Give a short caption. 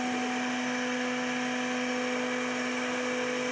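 Steady drone of running machinery: a constant low hum with a higher whine above it, over a broad hiss.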